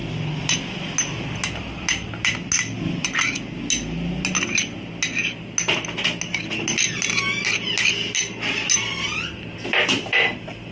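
Metal spoon clinking and scraping against a ceramic plate as chopped garlic is knocked off it: a run of irregular sharp clinks, with the loudest knock near the end.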